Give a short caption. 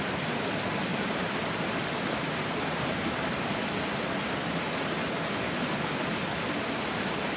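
Cascading waterfall: a steady, even rush of falling water that does not change in loudness.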